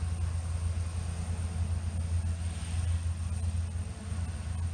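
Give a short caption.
Israel Railways diesel locomotive passing close at low speed with its double-deck coaches, its engine giving a steady deep rumble that grows louder as it draws level.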